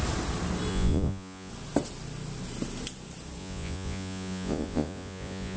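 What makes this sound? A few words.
cylinder head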